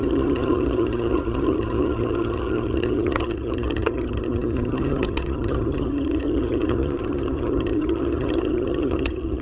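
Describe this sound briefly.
Steady rush of wind over the action camera's microphone and the roar of mountain bike tyres on asphalt during a fast downhill, with scattered clicks and rattles as the bike hits bumps and potholes.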